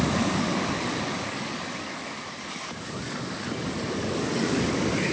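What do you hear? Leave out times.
Small ocean waves breaking and washing up the beach.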